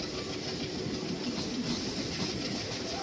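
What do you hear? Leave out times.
Indian Railways passenger coach running along the track, heard from its open window: steady rolling noise with the wheels clicking over rail joints and points.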